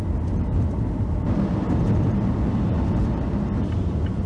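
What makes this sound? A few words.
car interior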